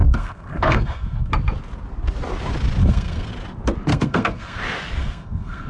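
Wooden door and metal latches of a homemade smoker being handled: a run of knocks and clunks, with two short stretches of rustling hiss in the middle.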